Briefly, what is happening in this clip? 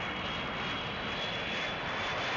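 Jet airliner engines passing close.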